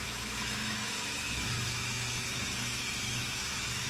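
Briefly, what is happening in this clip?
A few scattered knocks and scrapes.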